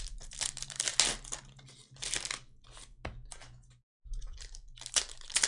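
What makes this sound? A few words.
foil wrapper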